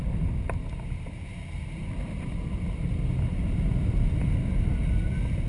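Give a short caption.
Wind buffeting the microphone of a camera flying on a kite: a steady low rumble that swells and fades.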